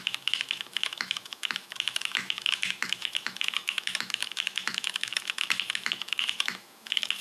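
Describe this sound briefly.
Fast, continuous typing on a TGR Jane V2 mechanical keyboard built with lubed vintage Cherry MX Black linear switches on a carbon-fibre plate with no case foam, under CRP R4 keycaps. The keystrokes come thick and steady.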